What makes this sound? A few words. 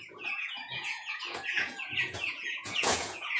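chicken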